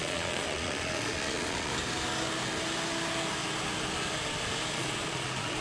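Old military truck engine running as the truck drives off-road across a field, its pitch drifting slowly up and down under a heavy rushing noise.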